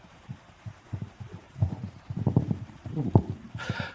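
Handheld microphone handling noise: soft, irregular low thumps and bumps as the microphone is picked up and brought to the mouth, growing busier in the second half.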